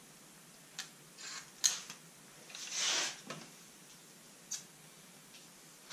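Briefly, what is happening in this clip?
Clicks of a SpitJack gun-type marinade injector.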